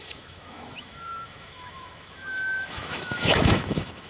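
A 7-iron strikes a golf ball off fairway turf: one sharp, loud crack about three and a half seconds in. Before it come a few short, steady high tones.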